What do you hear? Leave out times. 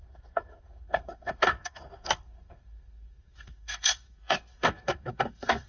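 Small irregular metallic clicks and ticks of a stubby Phillips screwdriver backing out a small screw and the metal glove box latch being worked loose.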